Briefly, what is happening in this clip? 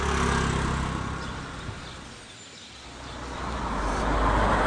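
Road traffic passing close by: three vehicles go past one after another, each swelling and fading away.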